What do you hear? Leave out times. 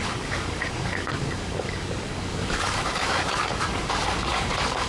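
Cats crunching dry kibble.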